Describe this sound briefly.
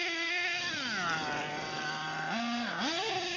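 HPI Savage X 4.6 nitro RC truck's small two-stroke glow engine, revving and dropping back to idle again and again as the truck is driven.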